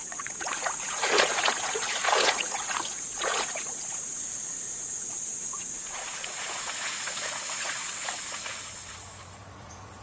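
Irregular splashing and sloshing of wading through shallow floodwater, over a steady high-pitched hum; the sound drops away abruptly near the end.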